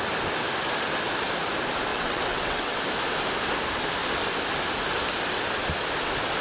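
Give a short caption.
Rushing water running steadily, with low wind buffeting on the microphone.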